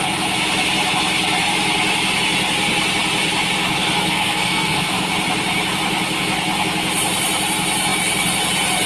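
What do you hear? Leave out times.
Large 36-inch sawmill bandsaw running steadily as its blade saws a salam wood log into beams.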